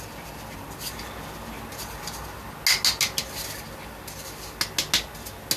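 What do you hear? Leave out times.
Flour and starch being sifted through a metal mesh sieve resting on a steel mixing bowl.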